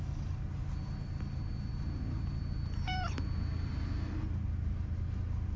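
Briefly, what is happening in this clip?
Domestic cat purring steadily while being stroked.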